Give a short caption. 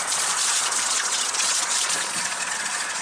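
Water running steadily from the metal spout of a stone wall fountain and splashing over hands being washed under it.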